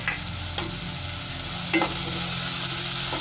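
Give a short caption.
Onions, garlic, tomatoes and green chillies sizzling in sesame oil in a non-stick pan while a wooden spatula stirs them, knocking and scraping against the pan a few times.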